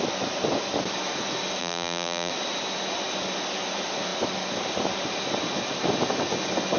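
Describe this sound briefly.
Electric rotary polisher running with a foam pad on a car body panel.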